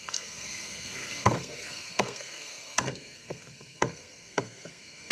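Sharp knocks, about eight of them at uneven intervals, over a faint steady hiss.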